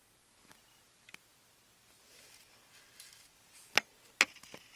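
Jewelry pliers and a small metal chain link being handled: a few faint clicks, then two sharp clicks about four seconds in, half a second apart, and a short rustle just after.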